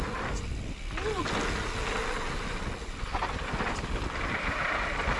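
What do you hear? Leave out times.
Wind buffeting the microphone of a camera on a mountain bike while it rides fast down a packed-dirt trail, with the rushing and rolling noise of the ride.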